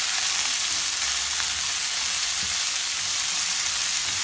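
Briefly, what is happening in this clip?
Chicken strips frying in a little hot oil in a nonstick pan, turned with a silicone spatula.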